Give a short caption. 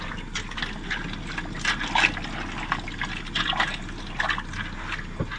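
A spoon stirring a pot of dry pasta, diced tomatoes and water: wet sloshing with many small irregular clicks and scrapes, over a steady low hum.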